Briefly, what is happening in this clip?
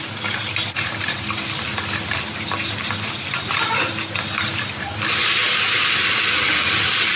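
Spatula stirring and scraping sugar melting into caramel in a hot pot: a low sizzle with scattered sharp clicks of the spatula against the pot.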